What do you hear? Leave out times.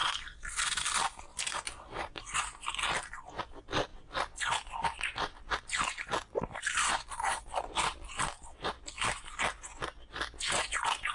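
Hard ice being bitten and chewed close to the microphone: dense, irregular cracking crunches.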